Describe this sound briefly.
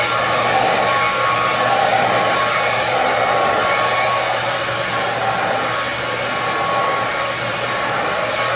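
Handheld hair dryer with a comb nozzle running continuously, a steady rush of blowing air with a thin, constant whine.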